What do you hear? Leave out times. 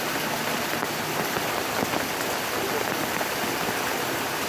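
Steady rain falling, an even hiss with many small scattered drop ticks.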